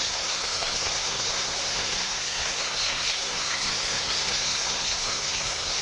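Fish frying in hot grease: a steady, even sizzle.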